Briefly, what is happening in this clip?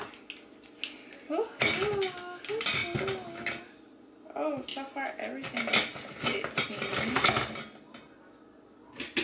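Metal kitchen utensils and cutlery clinking and clattering against one another and the drawer as they are laid into a kitchen drawer, in many irregular clinks with short pauses between.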